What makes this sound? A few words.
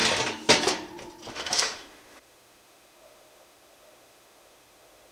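kitchenware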